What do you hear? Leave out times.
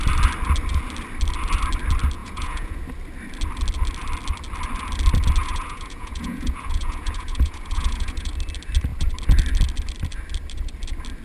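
Mountain bike ridden along a bumpy dirt singletrack: irregular rattles and knocks from the bike over the ruts, with tyre noise and a low rumble of wind on a GoPro's microphone.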